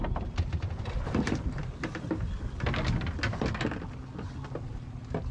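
Scattered sharp knocks and clicks of a freshly landed fish being grabbed and handled against a fiberglass boat deck and gunwale, over the low steady hum of the boat's idling engine.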